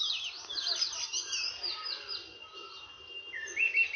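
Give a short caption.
Several birds chirping and calling: many quick chirps and trills, with a few long, steady whistled notes.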